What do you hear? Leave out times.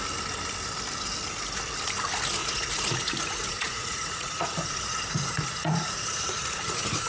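Tap water running into a stainless steel sink and a bowl while whole fish are rinsed by hand.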